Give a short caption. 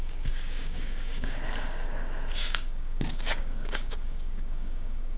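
Cardstock being handled and pressed down by hand on a cutting mat.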